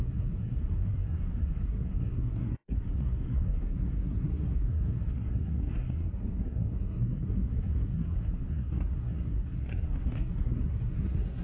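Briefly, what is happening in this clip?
Steady wind roar buffeting the microphone of a camera on a Honda CB500X motorcycle being ridden at road speed, with the bike's running noise underneath.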